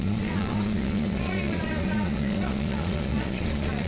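Alexander Dennis Enviro 400 double-decker bus on the move, heard inside the passenger cabin: a steady, even-pitched drone from the running driveline over a low road rumble, with faint passenger chatter.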